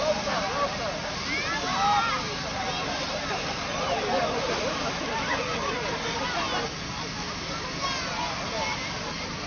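Steady hiss of a firefighting hose's foam branch pipe spraying foam onto a car, with many voices chattering over it and dipping slightly about six and a half seconds in.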